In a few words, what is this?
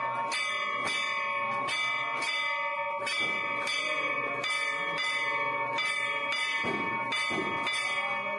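gong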